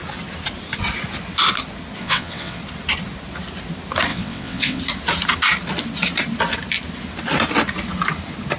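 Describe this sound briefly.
A cardboard cat-toy box being folded and assembled by hand: irregular crisp creases, scrapes and taps of card against card as flaps are bent and tabs pushed into place.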